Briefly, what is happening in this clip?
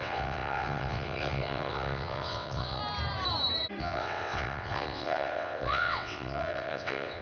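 Basketball game in a gym: the ball bouncing on the hardwood court during play, with shouting voices from players and spectators echoing in the hall.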